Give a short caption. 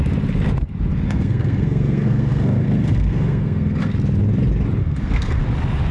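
Small fishing boat's engine running steadily at a constant speed, a loud, low, even drone.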